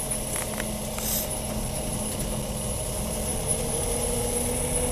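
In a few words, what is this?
truck engine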